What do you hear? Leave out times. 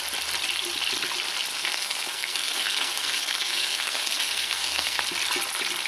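Pieces of burbot frying in hot oil in a thick-walled pan: a steady, dense sizzle and crackle of the oil around the fish.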